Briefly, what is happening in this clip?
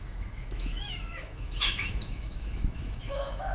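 High-pitched chirping animal calls.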